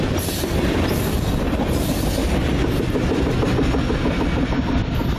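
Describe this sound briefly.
Railroad tank cars of a freight oil train rolling past at speed: a steady rumble of steel wheels on rail, with repeated clacks as the wheels cross rail joints.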